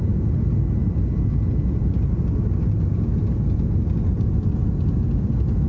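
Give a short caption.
Airbus A330's jet engines heard from inside the cabin during take-off.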